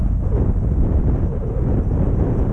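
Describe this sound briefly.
Wind buffeting the action camera's microphone in flight: a steady low rumble that swells at times.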